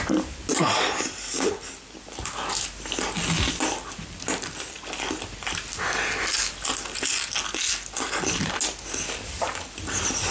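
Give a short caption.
Close-miked chewing and mouth sounds of someone eating chicken pizza topped with French fries.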